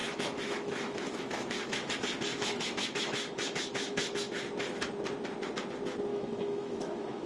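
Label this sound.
window film installation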